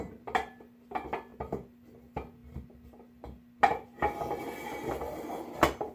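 Aluminium rotors of a 6-71 Roots blower being set into the aluminium blower case: a run of light metal clinks and knocks, a loud clank about four seconds in, then scraping as a rotor slides down into the case, ending in another clank.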